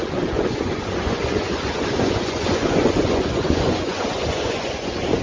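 Sea surf breaking and washing over the boulders of a rock breakwater: a continuous rushing that swells and eases, loudest a little past halfway as a wave crashes into the rocks. Wind buffets the microphone throughout.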